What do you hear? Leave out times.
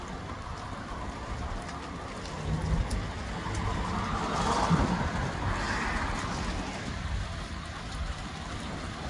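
Gusty wind buffeting the microphone with a steady low rumble, along with rain falling.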